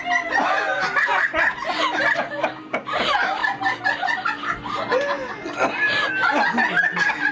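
A man laughing hard, one laugh after another without a break.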